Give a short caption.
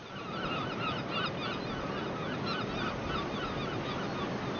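A large flock of geese honking, many overlapping calls over a steady rushing background.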